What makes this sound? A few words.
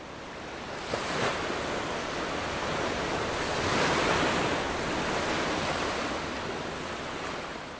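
ocean waves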